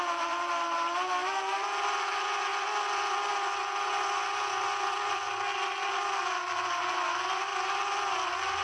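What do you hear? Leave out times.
Quadcopter drone propellers whining steadily in flight, a stack of tones that drifts slightly up and down in pitch as the motors adjust.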